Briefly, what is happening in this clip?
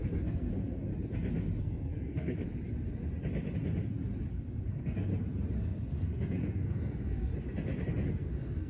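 Double-stack container well cars of a freight train rolling past.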